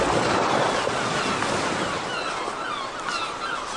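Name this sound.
sea waves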